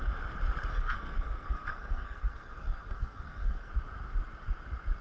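Wind buffeting the microphone over the steady wash of small waves in shallow sea water, with two brief clicks about one and two seconds in.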